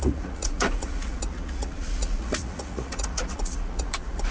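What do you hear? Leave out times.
Steady low road and engine rumble heard inside a moving car, with a few scattered light clicks.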